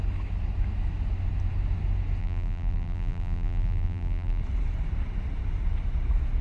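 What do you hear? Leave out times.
Steady low rumble of a large container ship under way, passing close, mixed with wind and water noise.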